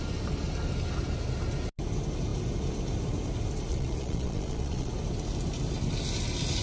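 Halved smoked sausage frying in a deep glass-lidded pan, a soft sizzle that grows louder from about five and a half seconds in, over a steady low rumble.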